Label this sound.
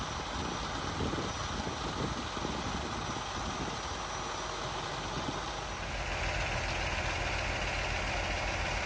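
truck engine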